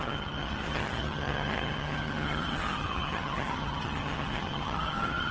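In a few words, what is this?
siren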